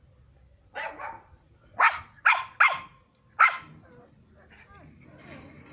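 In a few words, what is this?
puppy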